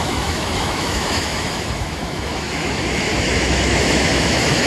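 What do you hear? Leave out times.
Sea waves breaking on rocks and washing up a sandy beach.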